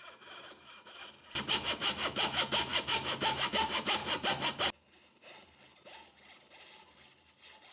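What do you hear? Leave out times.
Hand fret saw's thin blade cutting a curved line through plywood in quick back-and-forth strokes.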